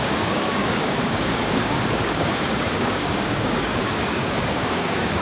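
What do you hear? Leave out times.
Steady, even rushing of water pouring down a stone channel over a spill.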